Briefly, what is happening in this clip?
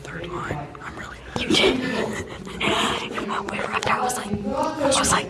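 Hushed, whispered talking close to the microphone.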